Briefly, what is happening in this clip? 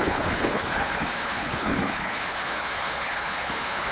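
Steady rain falling, an even hiss.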